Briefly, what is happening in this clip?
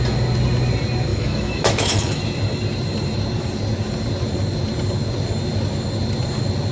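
Bethlehem GL-50 glass lathe turning glass tubing under a torch flame: a steady running hum and hiss with a thin high whine.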